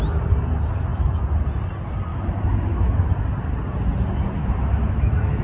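Diesel freight locomotives running with a steady low rumble. A bird chirps once near the start.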